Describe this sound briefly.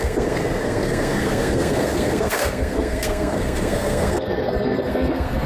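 Boat running at speed: a steady engine drone under rushing water and spray.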